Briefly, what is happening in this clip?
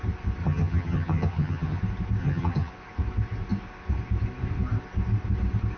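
Typing on a computer keyboard.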